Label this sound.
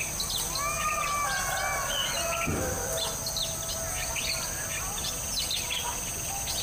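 bird calls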